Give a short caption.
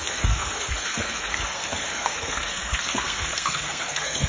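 Steady patter of water drops falling at a rock-cut mine entrance, with scattered sharper individual drips.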